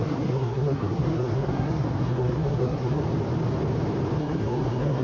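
A 13,500 BTU rooftop camper air conditioner running overhead, just switched on: a loud, steady, even drone with a low hum.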